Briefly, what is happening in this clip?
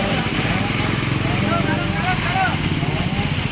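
Street ambience: indistinct talk of many people over the steady sound of road traffic.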